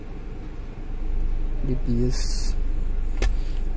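A motor vehicle's engine running with a low, steady rumble that grows louder about a second in, with a brief sharp click near the end.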